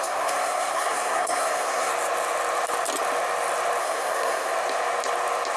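Steady sizzling hiss from strips of fried tofu frying in a pan over a gas flame. Over it come a few light clicks and taps as chopsticks stir snap peas in a small bowl and a knife slices a rolled omelette on a wooden board.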